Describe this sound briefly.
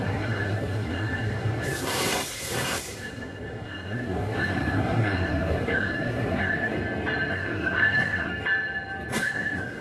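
Locomotive bell of a Hyundai Rotem 3000 series locomotive ringing in steady repeated strokes while the locomotive shunts, over the low, steady running of its engine. A few short bursts of noise cut in.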